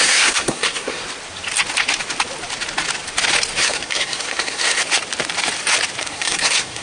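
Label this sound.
aluminium foil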